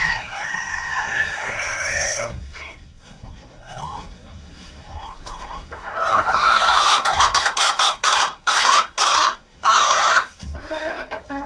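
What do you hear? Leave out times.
A flock of chickens clucking and calling.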